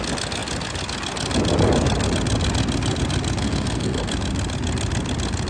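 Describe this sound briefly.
Hino V8 diesel engine of about 380 hp on a paddy-field tiller tractor, running steadily.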